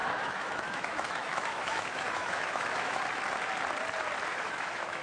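Studio audience applauding, beginning to die down near the end.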